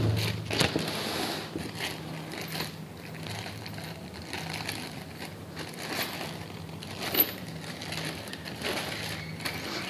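Clear plastic wrapping crinkling and rustling irregularly as a hand reaches into it, with a louder crackle at the start and another sharp crinkle about six and a half seconds in.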